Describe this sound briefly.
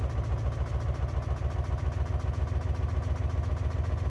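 Beko Aquatech front-loading washing machine spinning its drum at speed with the door open, tumbling a heavy hoodie: a loud, steady motor-and-drum rumble with a fast, even pulsing.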